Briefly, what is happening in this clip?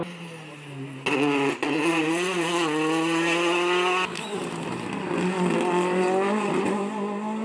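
Rally cars accelerating hard one after another. Each engine climbs in pitch through a gear, drops at the shift and climbs again.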